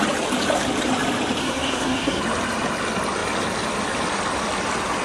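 Small forest stream running shallow over stones and fallen branches: a steady trickling rush of water.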